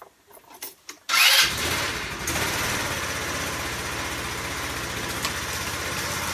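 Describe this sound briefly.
Italika motor scooter being started on a cold morning: a few light clicks.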